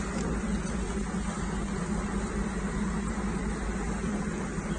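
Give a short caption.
Honeybees buzzing around an opened hive as a comb frame covered in bees is handled: a steady, even hum.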